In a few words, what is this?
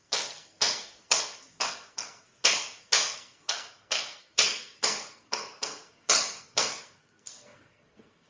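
tapping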